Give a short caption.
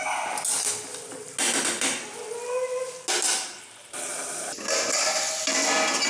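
Green beans, onion and potato stir-frying in a metal kadai: steady sizzling, with a spatula scraping and knocking against the pan many times as the vegetables are turned.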